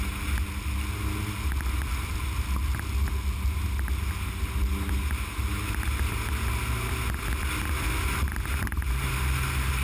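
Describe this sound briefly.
Heavy, steady wind rumble on the microphone of a camera riding on a moving Honda Civic Type R (EK9), with the car's engine faintly audible beneath it, its pitch rising and falling with the throttle.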